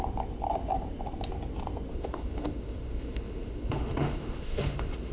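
Light scattered clicks and taps as the lid of a wired electrical control box is popped off and the servo and ESC wiring inside is handled, with a louder knock near the end.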